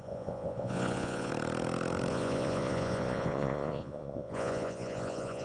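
Yamaha XS650 chopper's parallel-twin engine under way. The throttle opens about half a second in and the engine climbs in pitch for about three seconds. It briefly drops off about three and a half seconds in, as on a gear change, then pulls again at a lower pitch.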